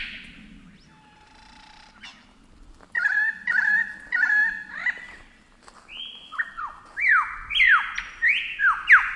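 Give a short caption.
Lyrebird singing a varied, changing sequence of phrases.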